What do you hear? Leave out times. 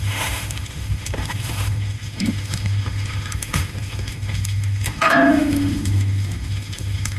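Wood fire crackling under a wire grill, with scattered sharp pops.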